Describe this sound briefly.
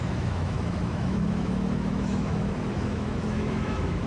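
City street traffic: motor vehicle engines running with steady road noise.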